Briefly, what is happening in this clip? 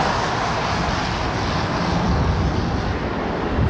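Outdoor street noise: steady traffic with wind buffeting the microphone, and some voices in the mix.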